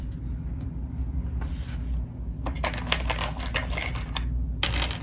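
A deck of game cards being handled: squared and set down, then slid and spread on a paper sheet, with a quick run of light clicks and rustles from about halfway in over a low steady hum.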